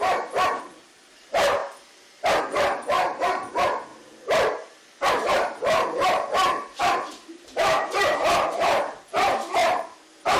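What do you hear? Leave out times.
Boxer dog barking repeatedly in rapid volleys with short pauses, challenging an iRobot robot vacuum.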